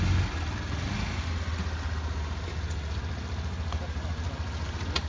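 Small motorcycle engine running low and steady. It drops in level about half a second in, then settles to an even idle-like hum, with a few light clicks near the end.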